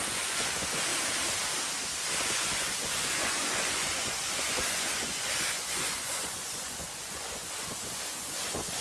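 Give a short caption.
Self-service car wash foam lance spraying thick foam under pressure onto a car body.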